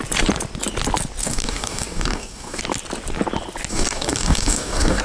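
Footsteps on a dirt path strewn with dry leaves and twigs, a string of irregular crunches and snaps.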